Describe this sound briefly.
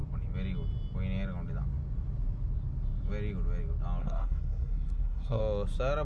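Steady low rumble of a moving car heard from inside the cabin: engine and road noise while driving in traffic, with a man talking in short stretches over it.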